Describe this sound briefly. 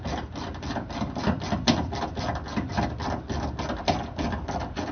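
Hand ratchet clicking as a long radiator mounting screw is backed out.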